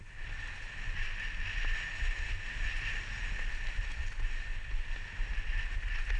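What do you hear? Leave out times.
Wind buffeting a helmet-mounted camera's microphone during a fast mountain-bike descent, mixed with the tyres running over a dirt trail.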